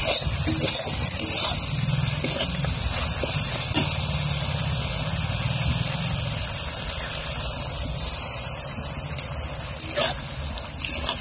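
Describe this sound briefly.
Spice paste sizzling in hot oil in a steel kadai while a steel spatula stirs and scrapes it, with frequent short clicks of metal on metal over a steady hiss.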